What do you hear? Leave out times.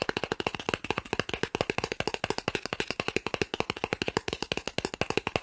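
Fingers tapping very fast on plastic cards held right at the microphone, a dense stream of quick clicks and taps.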